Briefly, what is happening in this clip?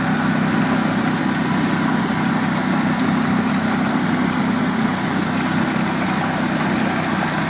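Argo 8x8 amphibious ATV's engine running steadily.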